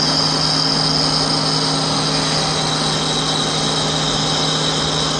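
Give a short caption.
1:12 scale miniature toilet's flush mechanism, set off by its handle: a steady high-pitched sound of several tones together that slowly drop in pitch.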